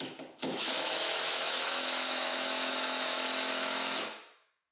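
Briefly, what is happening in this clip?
DeWalt cordless drill driving a toe screw at an angle through a wooden floor joist into the band board.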